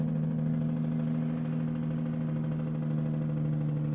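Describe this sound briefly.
International 9400 truck's diesel engine running steadily under load, heard inside the cab.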